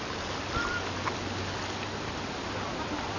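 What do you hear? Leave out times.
Shallow, stony river ford flowing steadily, an even rushing hiss of water.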